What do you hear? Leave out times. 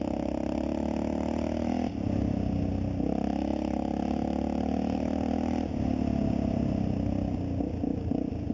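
Yamaha XT600's single-cylinder four-stroke engine running hard under load, its revs rising and falling as the throttle opens and closes and gears change, with a few knocks and rattles from the bike over the rough gravel track.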